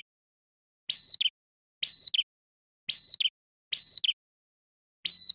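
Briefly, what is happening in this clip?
Male ashy tailorbird calling.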